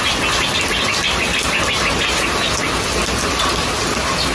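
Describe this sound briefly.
Steady rain falling, an even hiss of drops on the roof and yard.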